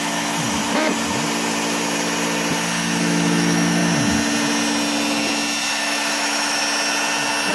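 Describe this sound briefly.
Bosch Colt trim router running steadily with a 1/32-inch single-flute bit as an OX CNC cuts foam board, over the steady sound of a shop vacuum.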